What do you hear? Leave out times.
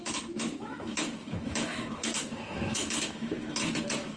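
Two Beyblade spinning tops clashing in a stadium, a rapid, irregular run of sharp clicks as they knock together.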